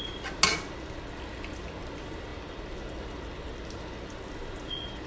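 Alfredo sauce simmering in a pan on the stove, a steady bubbling hiss. A sharp knock, like a utensil on the pan, sounds about half a second in.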